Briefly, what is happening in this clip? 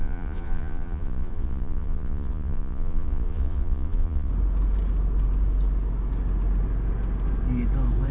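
Car driving slowly, a steady low rumble of engine and tyres heard from inside the cabin.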